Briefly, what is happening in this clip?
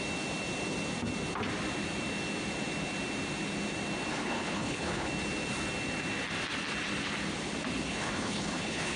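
Five-sided CNC panel drilling machine running with a steady noise, with scattered sharp clicks and knocks from the panel and machine parts.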